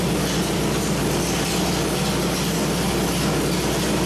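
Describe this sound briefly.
Small-block Chevrolet 434 cubic-inch V8 running at a steady speed on an engine dyno, one even low drone with no revving up or down.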